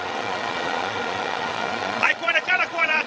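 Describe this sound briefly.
A football commentator calling a goal in excited bursts over the steady noise of a stadium crowd.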